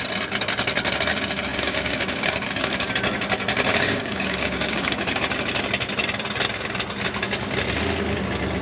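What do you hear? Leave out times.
Chevrolet Camaro engine revving hard.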